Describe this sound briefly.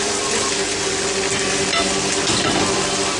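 Linguine cooking in lobster broth and pieces of lobster and crab in a frying pan give a steady sizzling and bubbling.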